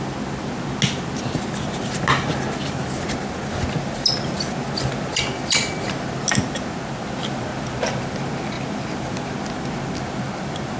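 Small metal carburettor parts and a screwdriver being handled and set down, giving about six sharp clicks and taps in the first seven seconds, a couple with a brief metallic ring.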